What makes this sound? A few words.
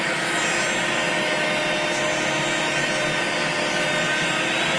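router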